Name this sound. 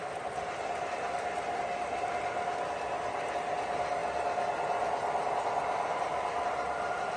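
model train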